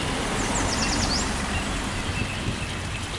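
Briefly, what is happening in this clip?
Outdoor park ambience: a steady hiss and rumble of wind and distant noise.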